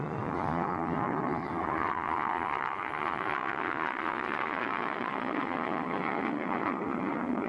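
Jet engine noise from the Red Arrows' BAE Hawk jets flying in formation overhead: a steady, even rush with no clear rise or fall.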